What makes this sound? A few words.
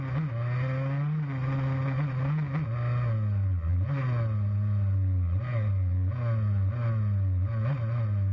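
dirt bike engine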